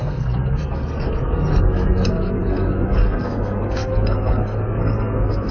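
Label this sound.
car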